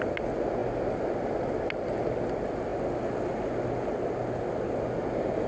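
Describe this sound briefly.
Steady rushing of the Niagara River's fast current.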